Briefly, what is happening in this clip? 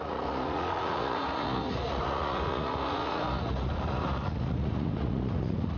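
Yamaha Ténéré 250's single-cylinder engine accelerating.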